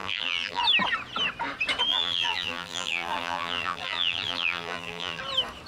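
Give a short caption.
Chickens clucking and calling in short, irregular bursts.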